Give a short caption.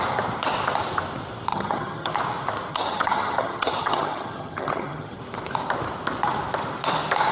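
Table tennis rallies.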